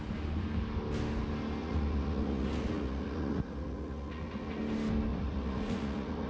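Small outboard motor running steadily at speed, pushing the boat up the river. A few short bursts of hiss come every second or two.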